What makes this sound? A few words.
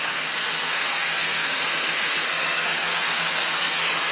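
background noise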